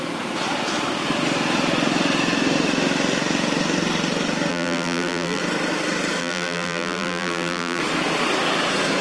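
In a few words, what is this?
engine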